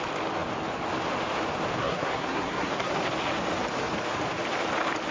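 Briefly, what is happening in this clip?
Steady rush of wind on the camera microphone mixed with the tyres of a Moots 29er mountain bike rolling fast over a dirt and gravel road, with scattered small clicks and rattles.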